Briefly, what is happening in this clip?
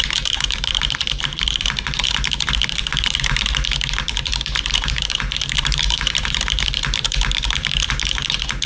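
Fast, continuous typing on a Matrix 8xv2.0 mechanical keyboard with an aluminium plate, years-old broken-in stock unlubricated Cherry MX Red linear switches and GMK Handarbeit doubleshot ABS keycaps: a dense, unbroken run of keystroke clacks.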